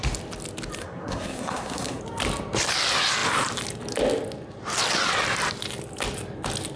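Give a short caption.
Hands squeezing, slapping and dragging through thick wet sand paste in a plastic basin: a run of sharp wet slaps and clicks.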